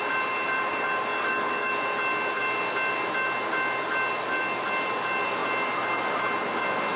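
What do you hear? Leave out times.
Grade-crossing warning bells ringing steadily as a BNSF double-stack container freight train approaches.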